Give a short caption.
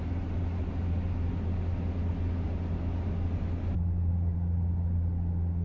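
Steady low drone of a single-engine propeller plane's engine and propeller in cruise, heard inside the cabin.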